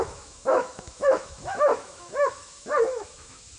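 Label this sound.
dog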